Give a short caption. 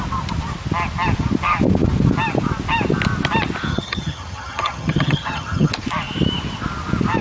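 A flock of wild geese calling, many honks overlapping without a break, over a low rumble.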